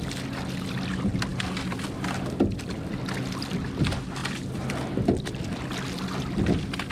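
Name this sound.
rowing boat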